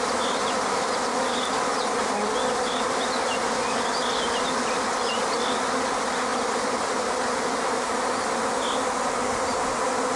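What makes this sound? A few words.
bee swarm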